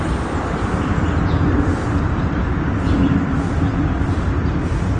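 Steady rumble of a vehicle travelling along a road, with a faint engine hum.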